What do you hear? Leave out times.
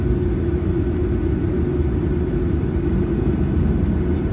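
Cabin noise of a Boeing 737-700 taxiing, its CFM56-7B engines running at low power: a steady low rumble and hum.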